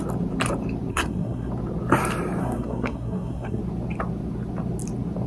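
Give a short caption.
Close-miked mouth sounds of chewing a chocolate-glazed éclair.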